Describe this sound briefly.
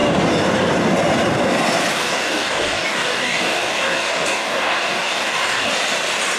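Double-stack intermodal container cars of a freight train rolling past: a steady rumble of steel wheels on rail with clicking over the rail joints.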